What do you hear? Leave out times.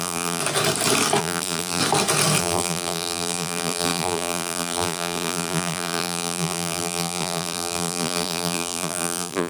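Hand-cranked drum carder turning steadily, its wire-toothed carding drums brushing and combing cotton fibre with a continuous scratchy rustle and fine ticking.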